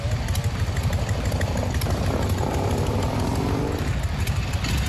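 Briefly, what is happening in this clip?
Harley-Davidson chopper V-twin engines running as the bikes ride off.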